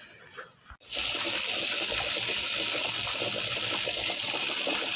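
Fish pieces deep-frying in a pan of hot oil: a steady, loud sizzle with fine crackling that starts suddenly about a second in and stops near the end.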